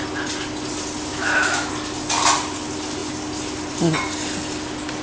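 Room background with a steady low hum and hiss, a couple of faint soft rustles, and a brief murmur about four seconds in.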